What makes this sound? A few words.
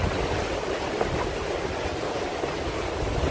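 wind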